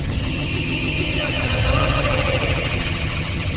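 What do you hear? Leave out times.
Indistinct voices over a loud, steady low hum.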